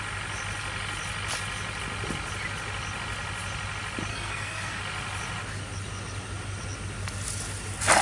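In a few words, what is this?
cast net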